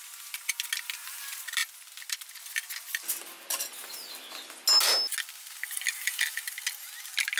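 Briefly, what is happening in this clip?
Light clicks and clinks from a steel lever bar, timber blocks and bricks being handled while a heavy anvil is levered up onto a timber crib.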